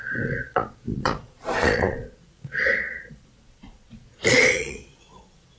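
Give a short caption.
An English bulldog breathing noisily in a string of short bursts.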